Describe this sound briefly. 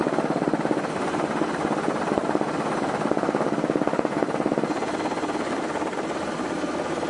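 Steady drone of an aircraft's engines heard from inside the cabin, with faint steady tones over a rushing noise.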